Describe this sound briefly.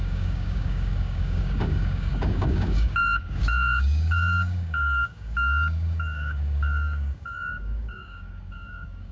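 John Deere 544K wheel loader's diesel engine running.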